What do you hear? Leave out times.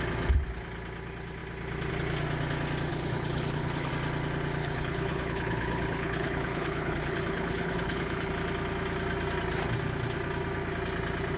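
Kubota L2501 compact tractor's three-cylinder diesel engine running steadily.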